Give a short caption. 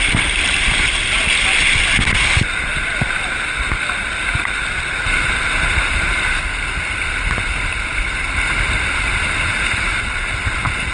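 Shallow river water rushing over rocks, heard faintly and muffled through a waterproof camera housing, with a few sharp knocks.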